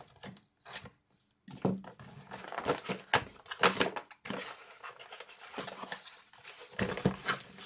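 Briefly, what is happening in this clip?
Cardboard kit box and its paper cover being handled: a series of taps, knocks and scrapes.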